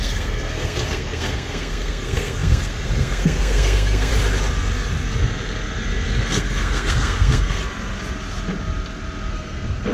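Jeep Wrangler engine running at low revs while rock crawling, swelling with throttle a couple of times, with a few knocks from the tyres and running gear on rock.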